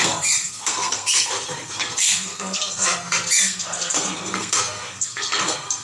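Metal spatula scraping and clinking against a steel kadhai as fried potato chops are lifted out of the oil and set on a plate, with many short clinks throughout.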